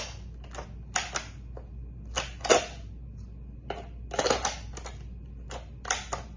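Quick, irregular sharp clicks and clacks, often in close pairs, of a hard polymer duty holster being worked with a light-mounted pistol: the gun seating into and pulling from the holster's retention.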